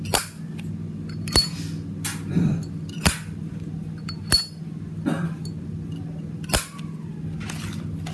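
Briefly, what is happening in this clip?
Zippo Tribal Spider windproof lighter's hinged metal lid being flipped open and snapped shut by hand.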